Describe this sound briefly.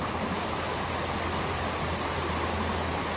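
Shallow rocky stream rushing steadily over stones and small riffles, an even flowing hiss with no breaks.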